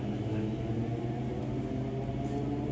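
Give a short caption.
A steady low rumble with a droning hum of several tones over it.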